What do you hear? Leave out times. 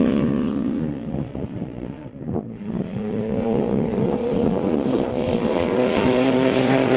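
Desert race trucks' engines running hard as they pass one after another, pitch rising and falling with the throttle.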